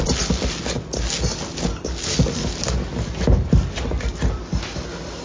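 Risen, oiled pizza dough being punched down by hand in its bowl: scattered soft thumps, with two sharper knocks about three and a half seconds in, growing quieter near the end.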